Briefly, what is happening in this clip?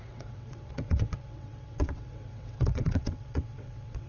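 Typing on a computer keyboard: quick runs of keystrokes in short bursts with pauses between, over a steady low hum.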